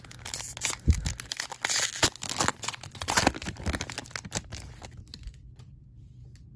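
Foil wrapper of a football trading-card pack being torn open and crinkled in the hands: a dense crackling that dies down about four and a half seconds in.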